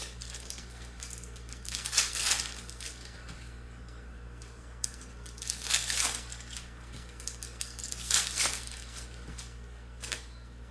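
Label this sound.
card pack wrapper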